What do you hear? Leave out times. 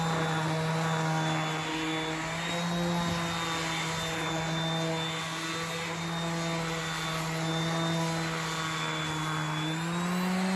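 Orbital sander with 80-grit paper running steadily against a western red cedar carving, a steady motor hum and high whine over the rasp of the paper on wood.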